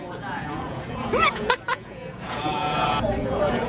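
A person laughing in wavering, drawn-out bursts over the chatter of a busy restaurant dining room.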